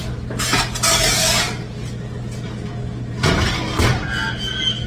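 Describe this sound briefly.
A metal baking tray and utensil clanking on a gas stove's grates as a tray of hot English muffins is handled for turning: rustling and scraping.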